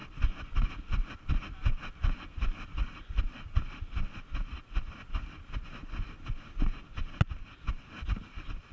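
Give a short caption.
Wind buffeting the microphone: a low rumble broken by many irregular thumps.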